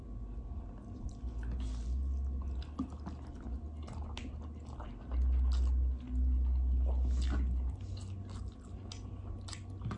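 Close-up eating sounds: chewing and biting, with small clicks and rustles of fingers picking food off a plate. A low rumble, the loudest part, runs for about two seconds a little past the middle.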